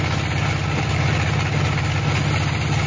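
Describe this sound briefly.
Band sawmill's motor and belt drive running steadily with a loud, even low hum, idling between cuts.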